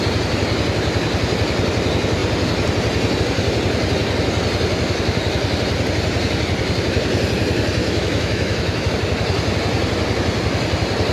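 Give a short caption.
Steady rush of stream water running over a shallow rocky riffle and stone weir.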